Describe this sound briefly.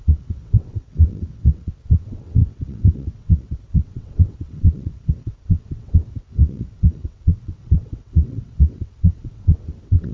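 Fast heartbeat with strong beats: a regular, unbroken run of low thumps.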